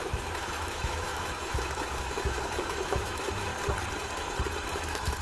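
KitchenAid stand mixer running steadily, its beater creaming butter and sugar as eggs are poured in.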